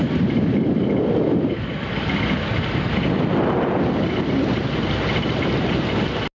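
Wind buffeting the phone's microphone on a moving boat, a loud low rumble. It cuts out abruptly about six seconds in and comes back quieter.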